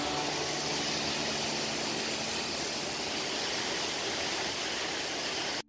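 Steady roar of Düden Waterfall's falling water, cutting off abruptly near the end.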